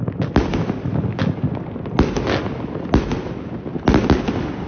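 Fireworks going off: about six sharp bangs at irregular intervals, two in quick succession near the end, with crackling in between.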